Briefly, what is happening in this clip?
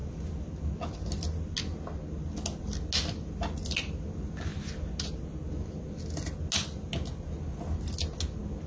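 Foam adhesive dimensionals being peeled one at a time off their paper backing sheet and pressed onto small paper pieces: scattered sharp paper ticks and crackles.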